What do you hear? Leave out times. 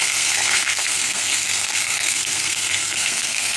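Four turmeric-coated boiled eggs frying in hot oil in a karahi.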